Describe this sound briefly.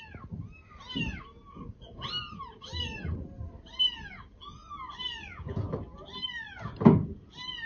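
Kittens meowing over and over.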